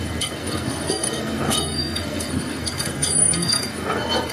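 Sharp metallic clinks from a steel chuck key and hand tools knocking against a lathe's three-jaw chuck as the key is fitted and turned, a handful of ringing taps with the loudest about three seconds in.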